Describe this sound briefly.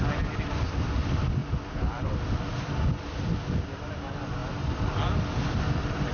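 Wind buffeting the microphone on a moving motorboat, with the boat's engine humming steadily underneath and indistinct voices now and then.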